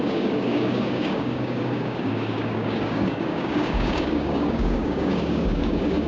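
Hard-shell suitcase wheels rolling over a walkway floor: a steady rumbling clatter, with low bass notes running underneath.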